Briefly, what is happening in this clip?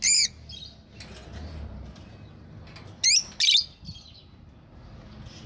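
Budgerigars chirping: short, sharp, high calls, mostly in quick pairs.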